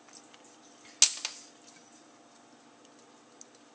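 A sharp knock of a hard kitchen item being handled, with a smaller knock just after, over a steady low hum and a few faint ticks.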